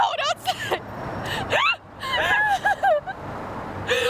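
Two young women laughing and exclaiming, with their voices gliding up high, over a low, steady hum of vehicles.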